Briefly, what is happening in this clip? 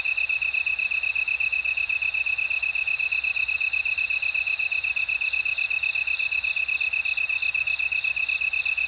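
Bell crickets chirping in a chorus of crickets.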